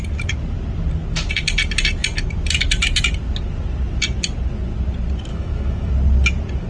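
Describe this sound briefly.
A 1:64 diecast model car being handled and turned over in the fingers, giving small sharp clicks and rattles.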